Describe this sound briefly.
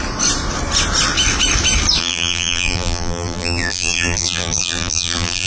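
A small flock of common mynas chattering and squawking, with dense runs of rapid chirps broken by short lulls.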